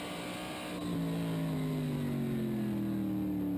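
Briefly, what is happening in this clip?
SK modified race car's engine at racing speed, heard from inside the cockpit.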